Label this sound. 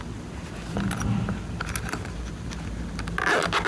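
zipper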